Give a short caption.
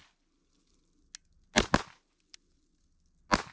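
Slow, untimed pistol fire.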